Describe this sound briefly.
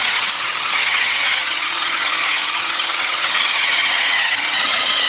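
Powered hedge trimmer running as it cuts a hedge, its motor pitch wavering and dipping under load. The sound shifts abruptly a few times.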